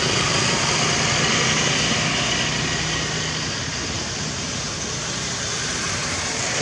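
Steady drone of a passing motor vehicle's engine, slowly fading away.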